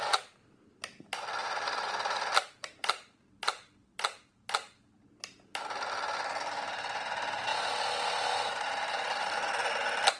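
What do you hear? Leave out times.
Revue Cine S/8 Super 8 camera's small electric motor running: first a loud whir started and stopped in a quick series of short bursts.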